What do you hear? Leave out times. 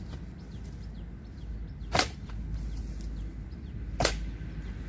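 Hand hoe chopping into the ground to dig up a shrub.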